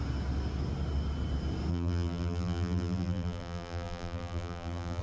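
City bus running, heard from inside the passenger cabin: a steady low engine and road rumble, with a faint high whine over it for the first few seconds.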